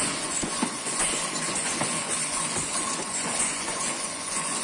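Correa Norma MGT milling-turning machine taking an 8 mm-deep turning cut on a large metal ring: a steady hiss with a steady tone, with scattered clinks of metal chips flying off and striking.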